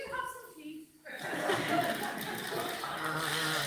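A single voice speaking, then a sudden swell of audience laughter and chatter about one and a half seconds in that carries on.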